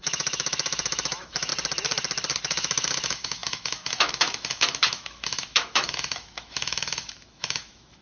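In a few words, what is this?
airsoft gun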